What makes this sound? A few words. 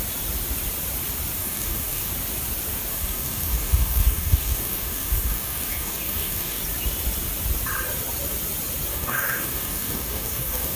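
bird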